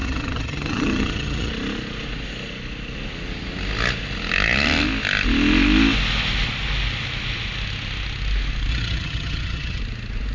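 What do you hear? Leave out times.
Dirt bike engine heard from a helmet-mounted camera, its pitch rising and falling repeatedly as the rider rolls on and off the throttle over a rough dirt track. Low rumble and scattered clattering knocks from the bike over the bumps run under the engine.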